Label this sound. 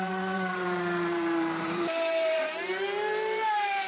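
router table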